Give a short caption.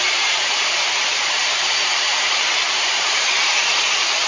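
Angle grinder fitted with a wire cup brush running against a hot H13 steel tool clamped in a vise.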